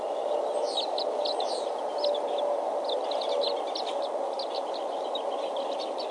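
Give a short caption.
Many short, high bird chirps scattered throughout, over a steady even outdoor background noise.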